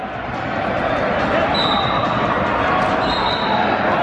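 Reverberant hubbub of spectators and coaches shouting and talking in a large arena hall, swelling in loudness over the first second. Two short high steady tones sound near the middle.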